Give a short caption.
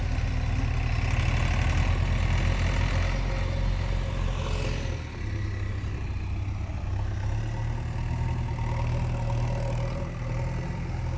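JCB 3DX backhoe loader's diesel engine running while it works its front loader bucket.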